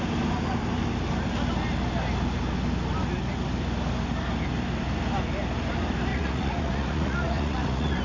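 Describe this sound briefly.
Fire engine's diesel running steadily while it pumps water to the hose lines, with firefighters' voices over the engine.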